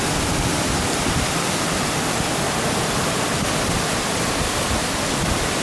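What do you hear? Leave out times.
Ice shove on a lake: masses of broken plate ice grinding and sliding up onto the shore, a steady, unbroken rushing hiss.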